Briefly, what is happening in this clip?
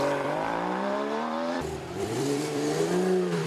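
Sports car engines accelerating hard through the gears in several separate runs, each rising in pitch and dropping at the upshifts. A steady idle comes first.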